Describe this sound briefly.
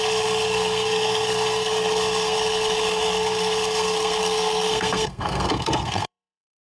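A steady hiss with a held mid-pitched hum.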